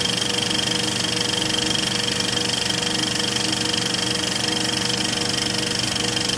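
A steady mechanical whirr holding several fixed tones, unchanging in level throughout.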